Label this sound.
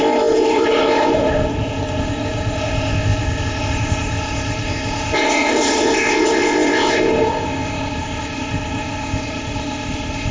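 train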